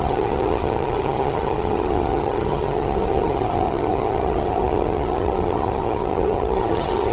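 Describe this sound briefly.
Funicular car running steadily on its rails: an even rumble with a thin, steady high-pitched tone.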